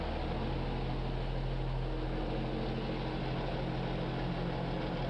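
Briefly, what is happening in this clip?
1975 Autocar truck's 350 Cummins inline-six diesel idling steadily through its new exhaust.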